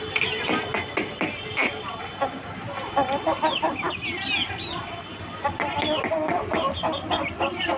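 Chickens pecking spinach leaves off a concrete floor, their beaks tapping sharply: a quick run of taps in the first two seconds and another about six seconds in. Soft clucking and high bird chirps come in between.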